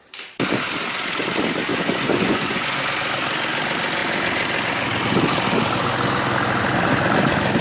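Small farm tractor's engine running as it pulls a loaded flatbed trailer past; the sound comes in abruptly about half a second in and holds steady.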